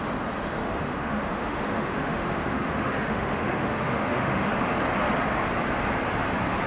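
Jet engines of a Boeing 767 airliner on final approach, a steady rushing noise that slowly grows louder as it nears, with a faint engine whine coming in near the end.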